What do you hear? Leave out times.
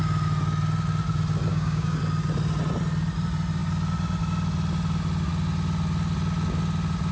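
2004 Ducati 800 SS's air-cooled L-twin engine idling steadily on a test run.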